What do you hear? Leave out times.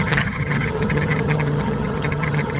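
Bicycle riding off a brick street onto asphalt.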